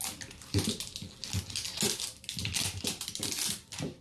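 The wrapping of an L.O.L. Surprise Under Wraps capsule crinkling and tearing as it is peeled off, in a run of irregular short rips and crackles.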